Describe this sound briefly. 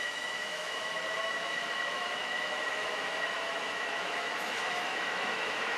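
Metro-North M7A electric multiple-unit train passing close by, its electric traction motors giving a high whine.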